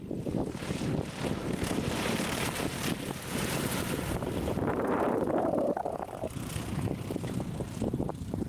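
Single-engine propeller plane flying low past and touching down on the runway, its engine and propeller loudest about four and a half to five and a half seconds in, then fading as it rolls away. Wind buffets the microphone throughout.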